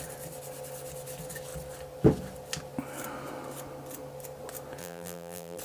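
Small brass wire brush scrubbing the CLP-soaked steel bolt of a Kriss Vector .22LR, quick scraping strokes about three a second, working carbon off the bolt. A single sharp knock about two seconds in, as the bolt or brush knocks against something.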